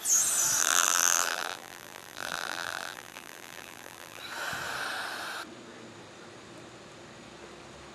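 Air hissing through a surface-supplied diving helmet as the diver breathes in: three breaths about two seconds apart, the first the longest and loudest.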